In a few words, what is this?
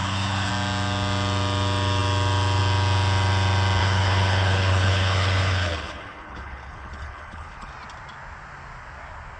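paramotor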